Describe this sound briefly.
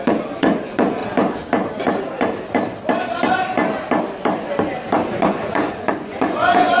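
Meat cleaver chopping and mincing meat on a round wooden chopping block.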